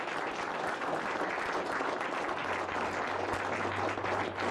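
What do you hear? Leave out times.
Audience applauding.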